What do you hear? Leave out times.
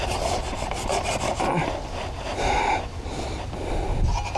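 Leather upholstery of an armchair rubbing and scraping against hands as it is handled and carried, with a few sharp knocks.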